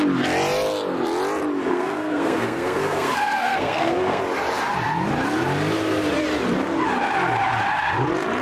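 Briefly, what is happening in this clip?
Dodge Charger doing donuts: the engine revs up and down over and over in rising and falling sweeps, over the continuous screech of rear tyres spinning and sliding on pavement.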